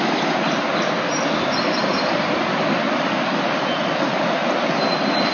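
A steady, faint rushing background noise with no rhythm or distinct events, with a few faint, brief high chirps.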